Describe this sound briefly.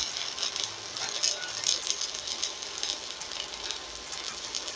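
Stick-welding arc crackling steadily with frequent sharp pops as a coated electrode lays a bead on a steel tubing joint, run at a low current of about 77 amps.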